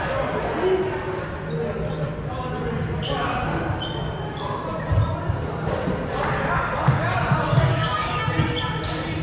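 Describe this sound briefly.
Sneakers squeaking and footsteps on a hardwood gym floor, with players' voices calling, echoing in a large gym.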